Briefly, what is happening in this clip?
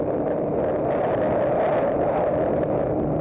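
Yamaha Factor 150's single-cylinder engine running steadily under way, heard close up from the handlebars along with road noise.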